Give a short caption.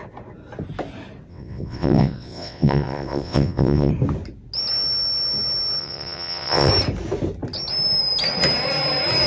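Scattered knocks and handling clatter.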